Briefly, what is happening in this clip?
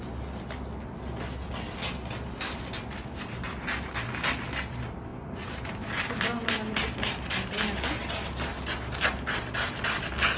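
Gift-wrapping paper rustling and crinkling as it is handled and cut with scissors.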